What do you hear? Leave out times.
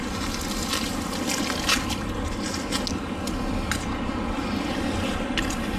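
Steady rush of wind buffeting the microphone, with about half a dozen short sharp clicks and knocks scattered through it.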